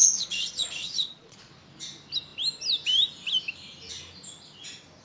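Ultramarine grosbeak (azulão) singing: two phrases of quick whistled notes sliding up and down, the second starting about two seconds in.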